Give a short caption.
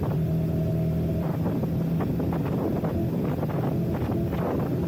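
Ducati motorcycle engine running under way, its pitch stepping up and down several times as the rider shifts and changes speed, with wind buffeting the microphone.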